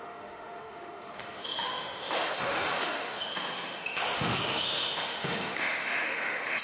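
Sports shoes squeaking repeatedly on an indoor badminton court floor during a rally, many short high squeaks from about one and a half seconds in, mixed with a few louder noisy bursts.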